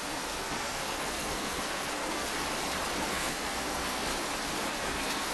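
Steady rushing hiss of background noise, with no distinct events.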